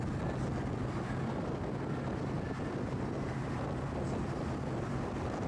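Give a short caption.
Wind rushing over the microphone and road noise of cars travelling side by side at speed.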